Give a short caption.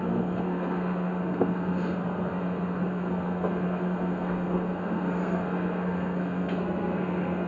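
Steady electrical hum of a standing electric train's onboard equipment: one unchanging low tone over a fan-like hiss.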